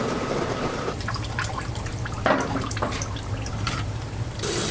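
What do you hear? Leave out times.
Water splashing as whole fresh squid are rinsed by hand in a pan.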